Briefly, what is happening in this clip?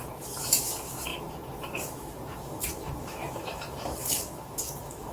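Close-up eating sounds.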